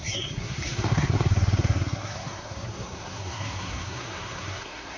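Small motorcycle engine passing close by at low speed, loudest about a second in, then a steadier, quieter engine throb.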